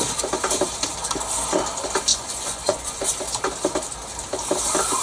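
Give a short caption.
Cord being passed and pulled through a lashing on wooden poles by hand: irregular small scrapes, rustles and ticks of cord rubbing on bark and hands handling the poles.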